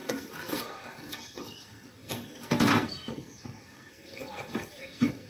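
Scattered light knocks and scrapes of an air conditioner outdoor fan motor being handled and positioned against its sheet-metal mounting bracket, with one louder clunk about two and a half seconds in.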